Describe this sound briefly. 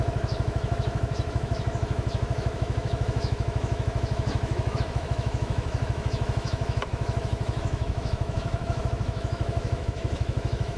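Small motorcycle engine running with a steady, rapid putter.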